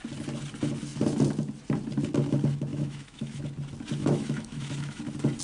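Chinchilla rolling and scrabbling in a dust bath inside a plastic dust-bath house: irregular bouts of scratchy churning with short pauses between them, and a few sharp knocks.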